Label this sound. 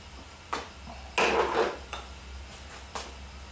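golf club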